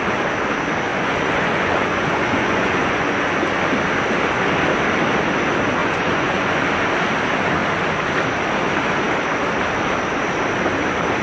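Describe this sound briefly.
Steady rushing of a swollen, fast-flowing river in flood, with a thin steady high tone above it.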